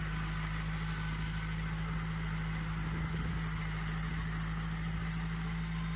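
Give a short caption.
Heavy diesel engine of an earthmoving machine running steadily.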